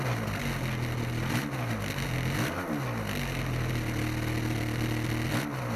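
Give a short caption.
Model aircraft engine running steadily at idle, heard from the plane itself.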